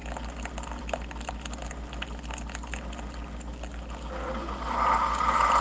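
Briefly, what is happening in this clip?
Keurig coffee maker brewing: coffee streaming into a ceramic mug over the hum of the machine's pump, flowing freely now that the clogged needle holes have been cleared.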